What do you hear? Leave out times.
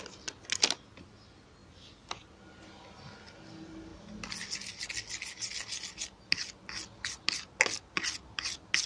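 Metal spoon stirring a thick mixture of dish soap and baking soda in a plastic tub, scraping against the bottom and sides.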